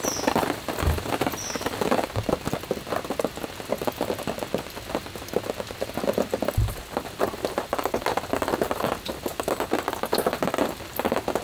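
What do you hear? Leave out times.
Rain falling and dripping in a steady patter of drops.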